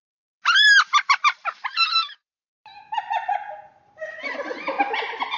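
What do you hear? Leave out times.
Hyena calls in short separate bursts with silent gaps between them. First comes a call rising in pitch.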